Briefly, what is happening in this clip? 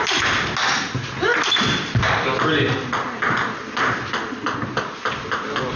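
Table tennis rallies: the celluloid-type plastic ball clicking off rubber-faced bats and the table top in quick runs of sharp pings, broken by short pauses between points.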